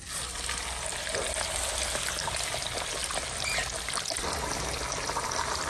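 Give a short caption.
Chicken deep-frying in hot ghee in a small kadhai.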